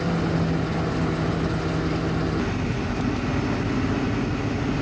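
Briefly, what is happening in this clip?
Fishing trawler's diesel engine running steadily under way with the trawl net out astern, a constant hum over the wash of the water, its pitch stepping abruptly a few times.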